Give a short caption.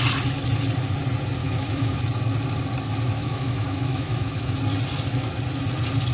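Food frying in butter in a frying pan, with a steady sizzle.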